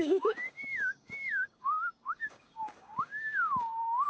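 A person whistling with the lips, a wandering tune in short phrases that glide up and down, with a longer swooping phrase near the end.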